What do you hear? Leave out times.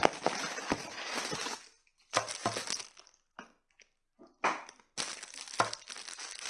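Thin plastic packaging bag crinkling and rustling in repeated bursts as a plush toy is unwrapped from it.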